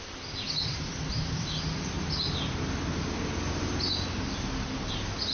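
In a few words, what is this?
bird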